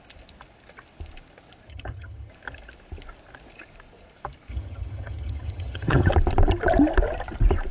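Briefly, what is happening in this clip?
Underwater sound through a speargun-mounted camera: a few faint scattered clicks.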